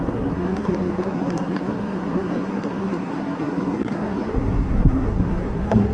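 Wet squelching of hands working goose meat through a dark marinade in a bowl, over a steady background hiss. About four and a half seconds in comes a sharp thump, and a second later a knock as the bowl goes onto a fridge shelf.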